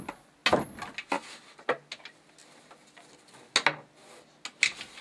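Vertical wooden hand loom being worked: several sharp wooden knocks and clacks at uneven intervals, with soft rubbing between them.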